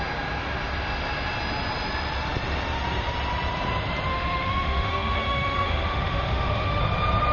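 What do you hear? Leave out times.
Turkish Cargo Airbus A330 freighter's twin jet engines spooling up for takeoff.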